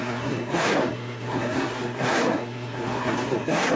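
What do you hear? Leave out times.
A Disston D8 rip saw, 28 inches with 6 points per inch, ripping along the grain of 4/4 white oak by hand: steady back-and-forth rasping.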